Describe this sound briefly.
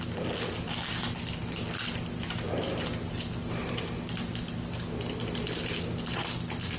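Crinkly plastic toy wrapping rustling and tearing as small hands pick at it and cut it open with scissors.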